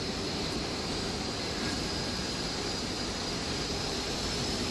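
Steady machinery noise of a factory hall: an even hiss over a low hum, with a thin, high, constant whine.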